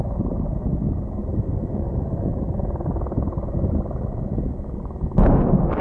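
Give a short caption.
Steady low rumble of a helicopter running.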